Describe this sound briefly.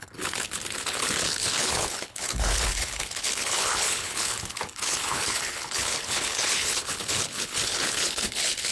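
Thin clear plastic protective film crinkling and crackling as hands smooth it down over a diamond painting canvas.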